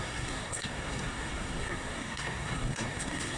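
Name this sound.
screwdriver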